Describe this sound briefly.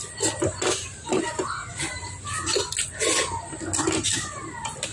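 Close-up mouth sounds of someone eating with their fingers.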